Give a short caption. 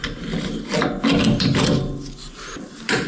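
Rocker arm assembly of an International Harvester C123 engine being fitted onto the cylinder head: scattered metal clinks and knocks of the parts.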